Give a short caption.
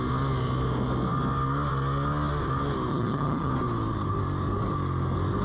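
Dirt bike engine heard from the rider's seat, revving up and dropping back over and over as the bike accelerates along a trail. A steady high whine runs underneath.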